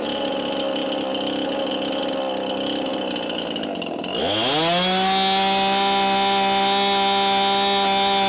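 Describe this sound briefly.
Holzfforma G366 two-stroke chainsaw (Stihl MS361 clone, stock HyWay cylinder kit) on a chainsaw dyno: it idles.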